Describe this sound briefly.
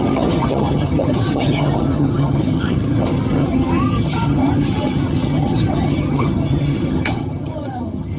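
Spectators chattering in the background.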